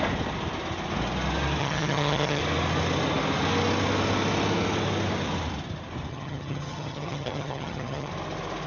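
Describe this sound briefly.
Side-loader garbage truck at work: its engine running with a steady hydraulic whine and the clatter and knocks of the automated arm handling wheelie bins.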